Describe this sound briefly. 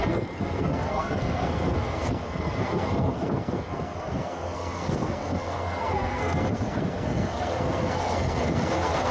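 Airbus A380's four turbofan engines heard from the ground as the airliner banks and flies past, a steady jet rumble with a thin whine, mixed with nearby voices.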